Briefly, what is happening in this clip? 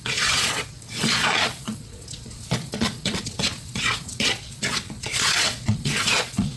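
Silicone spatula scraping and folding thick black glutinous rice sponge cake batter around a plastic mixing bowl in repeated, irregular strokes, working the melted margarine evenly into the batter.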